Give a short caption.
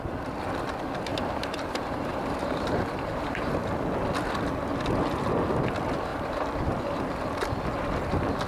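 Electric bike rolling along a gravel fire road: a steady rush of tyre and wind noise, with scattered sharp ticks and clicks from loose stones and the bike rattling.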